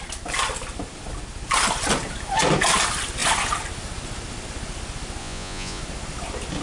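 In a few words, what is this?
water splash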